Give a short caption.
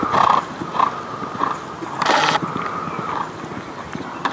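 Horse cantering on a sand arena: irregular hoofbeats.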